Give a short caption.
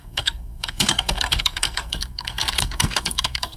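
Typing on a computer keyboard.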